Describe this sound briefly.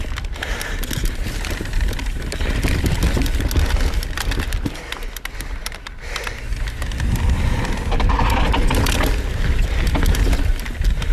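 Knolly Fugitive full-suspension mountain bike riding down a dirt and root singletrack: tyres rolling over the ground and the bike rattling and knocking over bumps, with wind rumbling on the camera's microphone.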